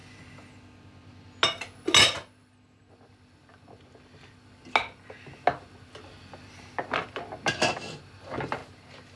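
Glass pan lids and metal pots clinking and knocking as they are handled on a stove: two loud clanks about two seconds in, then scattered clinks and a run of them near the end.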